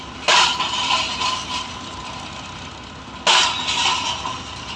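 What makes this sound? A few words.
pile driver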